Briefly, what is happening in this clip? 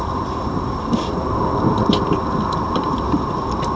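Red foxes eating from plates of meat: scattered small clicks and crunches of chewing over a steady background hum.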